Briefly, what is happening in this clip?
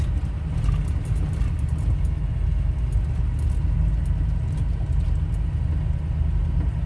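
Steady low rumble of a vehicle rolling along a gravel road, heard from inside the cab: engine and tyre noise.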